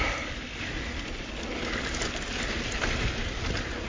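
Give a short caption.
Mountain bike rolling down a rough downhill trail: the rear freehub ratcheting while coasting, the chain and bike rattling with many sharp clicks over bumps, and tyres on dirt, under a constant low rumble of wind on the camera microphone.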